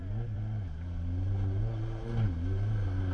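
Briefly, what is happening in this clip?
Jeep engine revving up and down repeatedly while pulling through deep mud, getting louder as it comes close.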